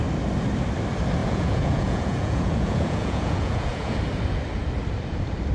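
Sea surf washing steadily on the shore, with wind rumbling on the microphone.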